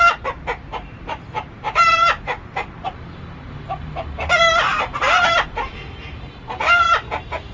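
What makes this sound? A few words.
chicken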